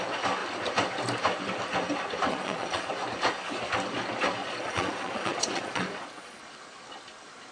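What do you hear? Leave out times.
Miele Touchtronic W3033 front-loader turning its drum in the delicate wash.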